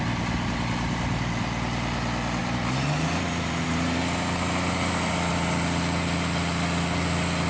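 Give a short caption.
Cummins M11 turbo diesel of a 1996 Volvo WG roll-off truck running steadily.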